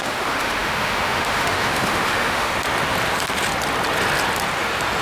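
Two sharp clinks of a spoon against a metal camp plate, one just after the start and one past the middle, with a few fainter ticks, over a steady outdoor background hiss.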